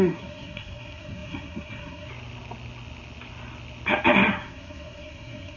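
Someone eating: a brief 'mm' of enjoyment at the start, then faint chewing and small mouth clicks, and a short throaty mouth sound about three and a half seconds in.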